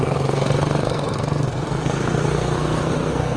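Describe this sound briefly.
Several small step-through motorcycles running as they circle, a steady buzzing engine drone with engine pitch rising and falling a little as they pass and change speed.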